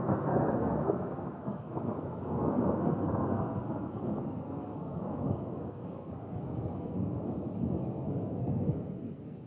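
A thunderclap breaks suddenly and loud, then rolls on in uneven rumbles for about nine seconds before fading out near the end.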